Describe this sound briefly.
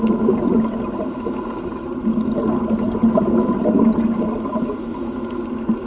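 Underwater ambience of scuba diving: regulator breathing and rushing exhaust bubbles, with a steady hum underneath.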